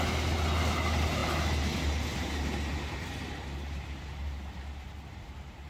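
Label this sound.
train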